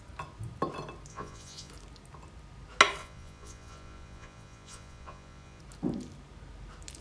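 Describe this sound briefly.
Metal kitchen tongs tapping and clicking against a ceramic pasta bowl as spaghetti is laid into it, with soft wet sounds of the pasta. A few scattered taps.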